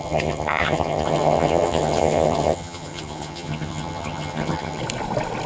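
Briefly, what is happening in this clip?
Underwater ambient sound through a GoPro Hero3's sealed waterproof housing: a steady, muffled watery rush.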